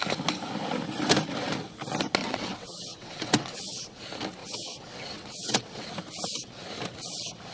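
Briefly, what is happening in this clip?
Sewer inspection camera's push cable and reel being worked by hand through the line.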